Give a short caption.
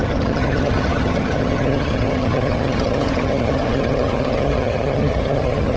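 Motorcycle under way: its engine running steadily with an even rush of noise over it, with no pauses.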